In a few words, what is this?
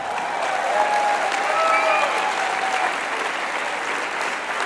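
audience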